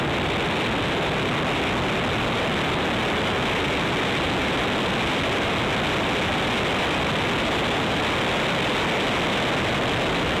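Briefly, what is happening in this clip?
Loud, steady rushing wind noise from airflow buffeting the microphone of a camera on a model glider in flight, with no motor tone to be heard.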